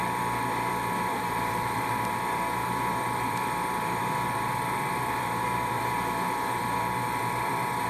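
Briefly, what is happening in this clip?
Electric dough mixer running with a steady motor hum as it churns buckwheat flour for soba noodles.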